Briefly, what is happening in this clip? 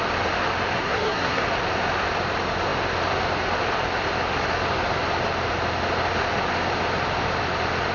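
Cessna 172N's four-cylinder Lycoming engine and two-blade propeller running steadily in flight, a constant low hum under a rush of air noise.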